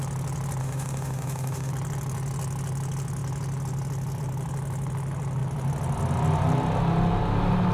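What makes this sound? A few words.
car engine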